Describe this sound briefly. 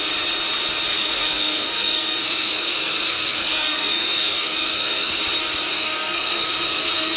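Countertop glass-jar blender running steadily at full speed with a Samsung Galaxy S3 in the jar, its motor giving a constant high whine.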